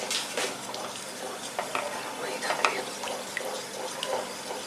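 Wooden spatula stirring a thick tomato sauce in a dark coated pan, with irregular scrapes and clicks against the pan and the sauce bubbling as it comes up to the boil.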